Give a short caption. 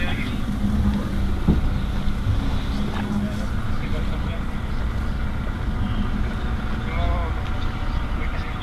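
A vehicle engine idling steadily, with quiet voices now and then.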